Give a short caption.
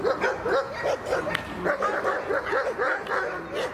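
A dog yipping and barking rapidly and without a break.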